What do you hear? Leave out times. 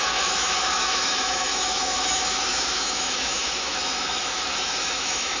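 Freight train passing, led through this stretch by a GE ES44AC diesel-electric locomotive working as a distributed-power unit.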